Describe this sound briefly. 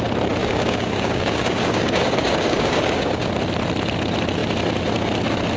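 Motorcycle engine running steadily at cruising speed, heard from on board, with wind rushing over the microphone.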